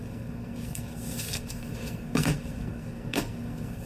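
Thick trading cards handled in nitrile-gloved hands, sliding and rubbing against one another: two short scuffs about a second apart, a little past halfway, with fainter ticks before them.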